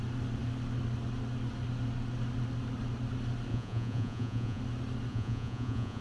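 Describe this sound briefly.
Steady low machine hum with two constant low tones, unchanging, with no knocks or tool strikes standing out.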